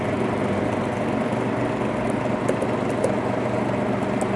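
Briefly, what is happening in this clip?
A few light clicks of keys being pressed on a Microsoft Surface Go 2 Type Cover keyboard, over a steady background hum.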